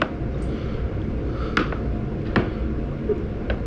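About five short, sharp clicks and light taps, two close together at the start and then one every second or so, as a soft plastic lizard lure on fishing line is handled at a plastic tub of water, over a faint low room hum.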